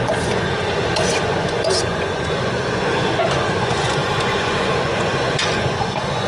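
Steady rushing background noise with several short, sharp knocks a second or two apart, as a long steel ladle knocks against a large aluminium cooking pot of chicken korma.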